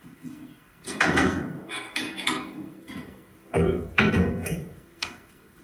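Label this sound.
copper pipe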